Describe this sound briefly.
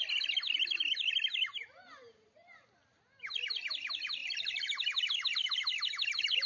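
Water-filled terracotta bird whistle (clay water warbler) blown in a rapid bubbling warble.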